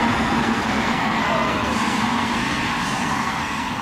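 A steady engine hum, like a motor vehicle running at a distance, slowly fading through the second half.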